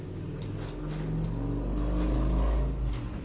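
A passing motor vehicle: a low engine rumble that builds to its loudest around two and a half seconds in, then drops away.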